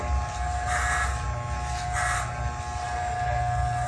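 Corded Andis T-Outliner hair trimmer buzzing steadily as its blade is run back and forth over the stubble on a shaved head. It turns briefly hissier about a second and two seconds in.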